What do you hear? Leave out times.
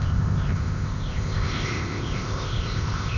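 Insects chirping steadily over a low rumble.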